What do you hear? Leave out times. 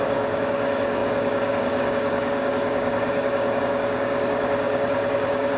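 Milling machine cutting a bevel on a steel spokeshave blade. It runs at one steady level, with a strong held tone over a constant cutting noise.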